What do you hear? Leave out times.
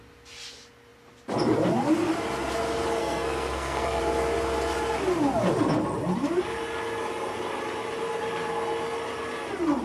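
High-torque 1600 oz-in stepper motors driving a CNC router's axes through a warm-up cycle. Their whine rises in pitch as each move speeds up, holds steady through the rapid traverses, and falls as the machine slows to change direction.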